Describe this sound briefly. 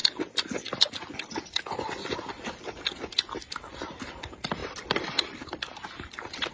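Noodles in spicy broth being slurped and chewed: several loud slurps among a steady run of wet chewing clicks and lip smacks.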